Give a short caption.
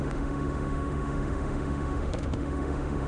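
Vehicle engine running steadily.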